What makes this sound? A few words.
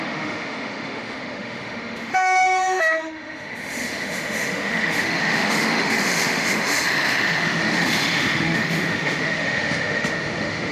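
freight train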